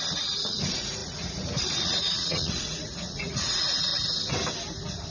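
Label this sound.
steam locomotive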